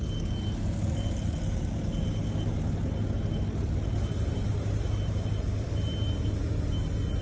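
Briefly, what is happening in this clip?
Pneumatic-tyred road roller's diesel engine running as the roller compacts fresh asphalt.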